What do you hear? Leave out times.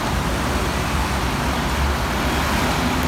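Street traffic: cars and a city bus passing, a steady rumble of engines and tyres that slowly grows louder.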